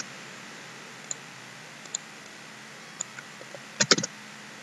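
Computer keyboard keys being pressed: a few faint single clicks, then a quick cluster of about four louder key clicks about four seconds in.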